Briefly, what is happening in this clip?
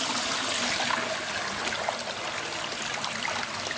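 Muddy water swirling and draining down a whirlpool hole, a steady rush and trickle of water.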